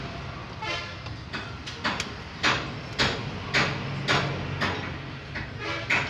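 Sharp metallic clicks and clinks, about eight of them, as pliers work a hose clamp off a pipe on a car radiator. A steady low hum runs underneath.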